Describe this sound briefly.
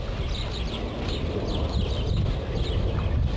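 A dog barking a handful of times.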